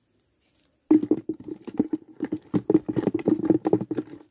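Freshly caught climbing perch (betok) flapping: a quick, irregular run of taps and thuds that starts about a second in and dies away near the end.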